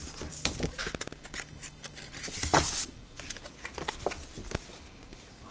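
Paper and cardboard packaging being handled: irregular rustling and crinkling with light taps, a louder rustle about two and a half seconds in and a sharp click near the end.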